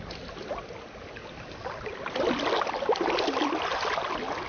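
River current running over shallow riffles, getting louder about two seconds in.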